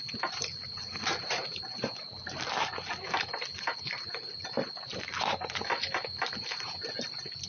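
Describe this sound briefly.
Close-up sounds of eating rice and dal by hand: wet chewing and lip smacks, with fingers squishing rice against a steel plate. Irregular.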